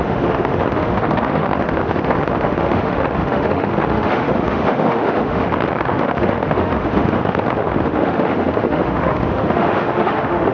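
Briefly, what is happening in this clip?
Yamaha YBR 125's single-cylinder four-stroke engine running under way, mixed with steady wind and road noise on a helmet-mounted microphone.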